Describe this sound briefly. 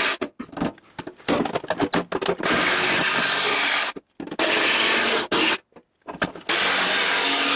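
Cordless DeWalt jigsaw cutting through the sheet-steel lid of an ammo can, with a harsh rasping buzz. Short, lighter bursts come first.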